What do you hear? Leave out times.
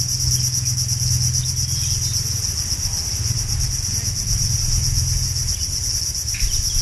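Steady, high-pitched chorus of insects, unbroken throughout, over a low rumble, with a few faint short chirps.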